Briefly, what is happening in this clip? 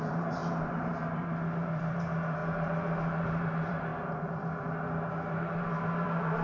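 Processed bowed-guitar drone.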